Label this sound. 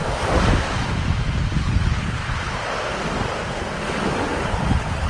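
ocean waves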